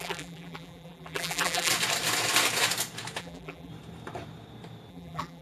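Crinkling plastic wrapper of a sleeve of Maria cookies being handled, in two bursts of dense crackling a second or so apart, followed by a single light click near the end.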